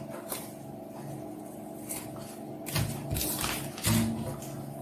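Paper pattern pieces rustling as they are handled on a table, in short bursts during the second half, with one sharp knock about four seconds in.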